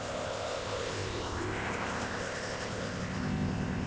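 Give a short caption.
Bobcat T300 compact track loader's diesel engine running hard as the machine drives and works dirt with its bucket.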